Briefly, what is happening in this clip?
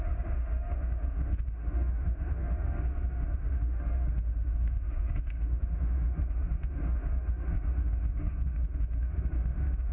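Wind rushing over a GoPro camera mounted on a road bike descending fast: a loud, steady, deep rush, with road and tyre noise underneath.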